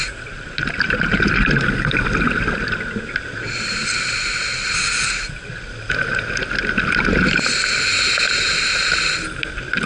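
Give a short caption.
A scuba diver breathing through an open-circuit regulator, heard from the diver's own camera: a hissing inhalation through the demand valve alternates with a bubbling rush of exhaled air, about six breaths in a slow, even rhythm. A steady tone runs underneath.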